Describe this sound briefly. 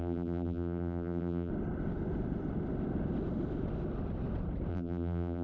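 Wind buffeting the microphone of a bike-mounted action camera riding at about 30 km/h: a steady, loud, low rushing.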